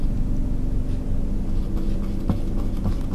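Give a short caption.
Paintbrush strokes on a stretched canvas: spells of short, scratchy strokes as oil paint is worked in, over a steady low hum.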